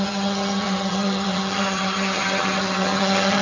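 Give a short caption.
Electric motors and propellers of a large model VTOL aircraft running with a steady, even hum that grows louder as it comes in close.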